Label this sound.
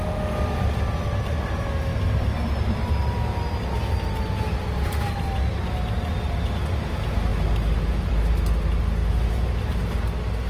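bus engine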